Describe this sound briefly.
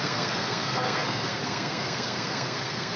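Steady outdoor ambience, an even rushing noise with a few faint high chirps, fading out gradually.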